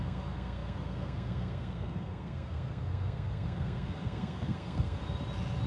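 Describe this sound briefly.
Bucket truck's engine running steadily with a low rumble.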